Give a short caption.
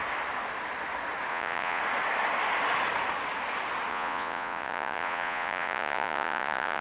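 City street traffic.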